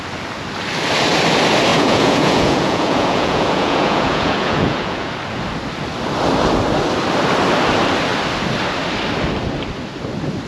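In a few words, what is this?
waves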